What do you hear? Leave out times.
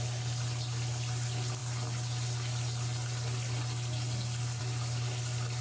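Water running from a tap into a bathtub.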